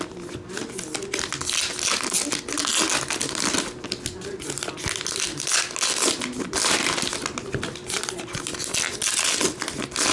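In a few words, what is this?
card pack wrapper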